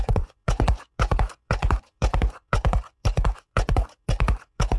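Horse hoofbeats at a gallop: clusters of three or four quick hoof strikes repeating about twice a second, with silence between strides.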